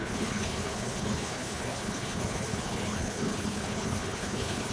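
Steady low hum with an even hiss over it, holding level throughout.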